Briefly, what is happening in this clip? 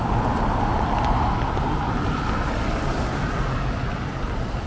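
Road traffic passing on a wet city street.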